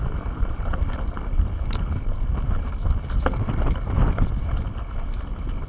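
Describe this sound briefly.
Mountain bike riding down a rough dirt singletrack, heard from a camera mounted on the bike: a constant rumble of tyres and frame over the ground with frequent knocks and rattles from bumps, and wind buffeting the microphone.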